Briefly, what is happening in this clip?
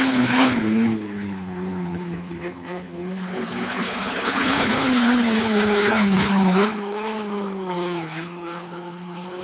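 Small hatchback rally car's engine revving hard on a winding tarmac stage, its pitch climbing and dropping again and again as it changes gear and lifts for the bends.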